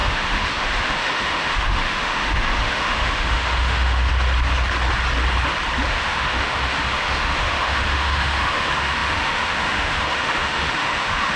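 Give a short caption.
A stream flowing and babbling steadily over rocks.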